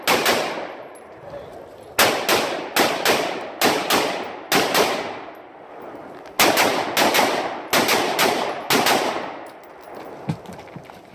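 Semi-automatic rifle firing about eighteen rounds in three strings, mostly as quick pairs, each shot echoing off the range. The firing stops near the end.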